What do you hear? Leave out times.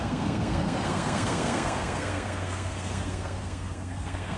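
Small waves breaking and washing up onto a sandy shore.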